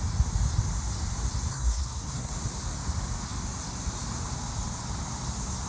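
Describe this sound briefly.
Outdoor ambience: wind rumbling in gusts on the microphone, over a steady high chorus of insects such as crickets.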